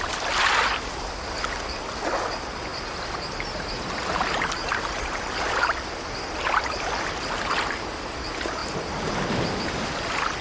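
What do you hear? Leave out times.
Sea surf: small waves washing onto a shore in a steady rush, broken by irregular short splashes.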